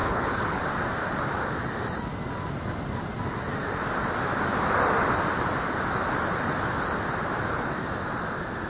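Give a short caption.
Wind rushing over the onboard camera's microphone of a Bixler electric pusher plane in flight, with a faint high, steady whine from its brushless motor.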